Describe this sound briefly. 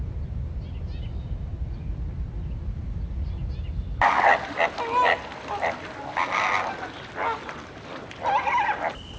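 A run of short nature recordings joined end to end. A low hiss comes first.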